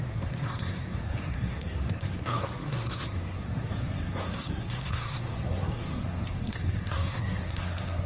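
Fingers scraping pinches of salt and pepper from a coconut-shell bowl and sprinkling them onto raw ground beef: a few short, soft, gritty rustles with a sharp tick near the middle, over a steady low background hum.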